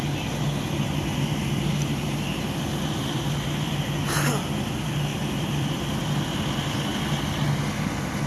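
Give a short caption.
A vehicle engine running steadily with an even low drone.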